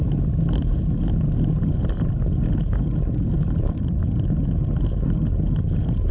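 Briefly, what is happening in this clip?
Wind buffeting the microphone of a bike-mounted camera while cycling.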